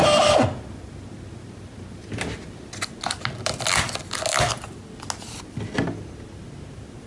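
Rollo thermal label printer feeding out a label with a brief mechanical buzz, then a string of sharp clicks and snaps as the label is torn off by hand, the loudest two around three and a half and four and a half seconds in.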